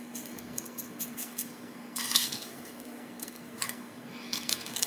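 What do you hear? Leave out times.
Gritty cactus potting mix with perlite being pinched by hand and dropped into a small terracotta pot around a cactus cutting: soft crunchy rustles and scattered small clicks.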